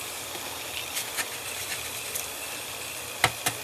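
Light clicks and taps of fingers handling a plastic model kit part, with two sharper clicks close together near the end, over a steady faint hiss and hum.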